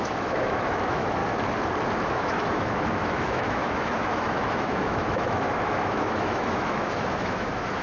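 Steady rush of light freeway traffic mixed with light rain, with a few faint raindrop ticks scattered through it.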